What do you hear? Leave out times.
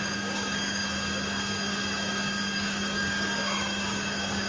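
Steady electrical hum with a strong low tone and several faint high whines over room noise.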